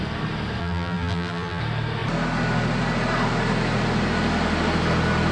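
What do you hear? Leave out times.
Engine of a small motorized zoo tour train, a locomotive-styled tractor pulling open passenger carriages, running steadily as the train moves.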